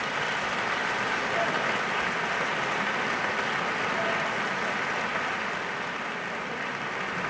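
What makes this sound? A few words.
applause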